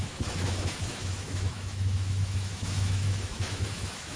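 Small boat under way through choppy water: rushing water with a heavy, uneven wind rumble on the microphone.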